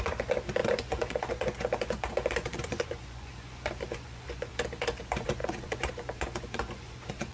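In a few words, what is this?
laptop keyboard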